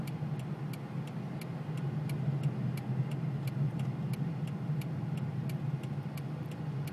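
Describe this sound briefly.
Engine and road noise inside a car's cabin while driving on snowy, icy roads.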